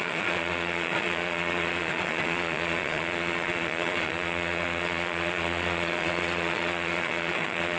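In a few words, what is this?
insertion machine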